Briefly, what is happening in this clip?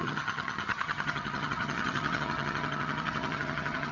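Single-cylinder diesel engine of a Kubota two-wheel walking tractor running under load while pulling a trailer.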